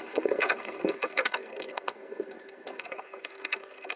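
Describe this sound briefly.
Fast, irregular clicking and rattling of a wrench turning the new lead screw of a Proxxon MF70 mini mill, winding the milling head up its column.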